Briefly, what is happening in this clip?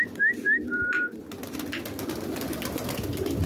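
A flock of domestic pigeons cooing steadily, many voices at once.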